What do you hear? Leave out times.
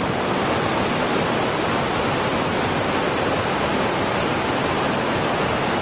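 Mountain creek rushing over boulders in small whitewater cascades: a steady, even wash of water noise that does not change.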